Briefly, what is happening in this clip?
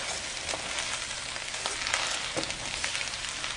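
Fried rice with broccoli sizzling in a frying pan as it is stirred and turned with a silicone spatula: a steady sizzle broken by irregular scraping strokes of the spatula through the rice.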